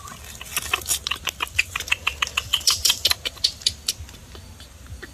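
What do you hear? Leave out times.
Baby macaque chewing and smacking its lips as it eats from a spoon.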